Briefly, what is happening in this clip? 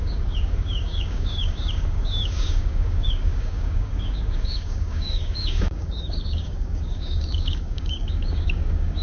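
Baby chick peeping.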